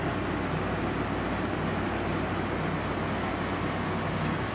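Electric tattoo machine running with a steady buzz as the needle works ink into the skin.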